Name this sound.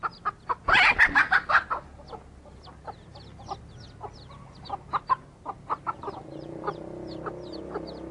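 chicken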